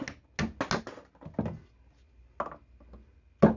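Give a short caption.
Rubber mallet tapping a drilled wooden board that holds .223/5.56 brass cases.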